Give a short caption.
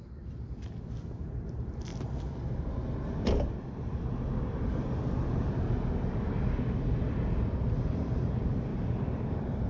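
Toyota 4Runner's engine started and idling steadily.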